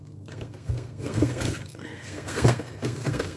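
Hands rummaging in a cardboard box, rustling the honeycomb paper packing with irregular crackles and light knocks.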